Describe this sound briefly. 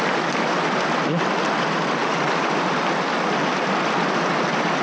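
Small rocky stream running over stones: a steady rush of flowing water.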